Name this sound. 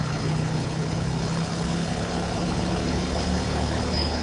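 engine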